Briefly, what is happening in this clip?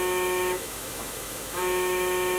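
iPhone ringing for an incoming call with a repeating buzzing tone.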